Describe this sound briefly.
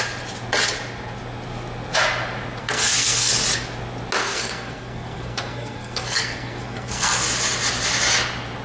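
Steel drywall finishing trowel and taping knife scraping wet joint compound across a ceiling seam in a thin skim coat.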